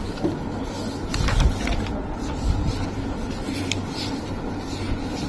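Large chart-paper sheets rustling and flapping as they are turned over one after another, with a few soft taps of paper.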